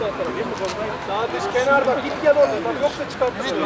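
Several men talking at once in the background, with no clear words: chatter among people standing on an outdoor football pitch.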